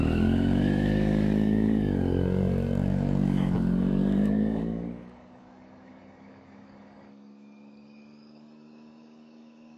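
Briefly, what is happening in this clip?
Motorcycle engine loud and close, revving and accelerating away from a standstill.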